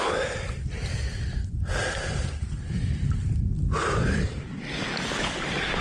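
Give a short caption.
A man breathing hard, several separate heavy breaths, while wading through river water, with water sloshing around him.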